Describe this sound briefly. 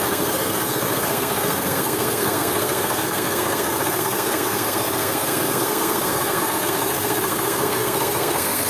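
Jiangdong 8 hp single-cylinder diesel engine running steadily, belt-driving a coffee grinder that is grinding dried coffee cherries.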